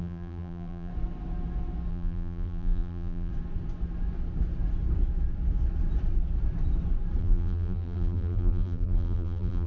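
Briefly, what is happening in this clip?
Ride inside an electric streetcar: the car's electrical equipment hums with several steady tones over the rumble of wheels on rails.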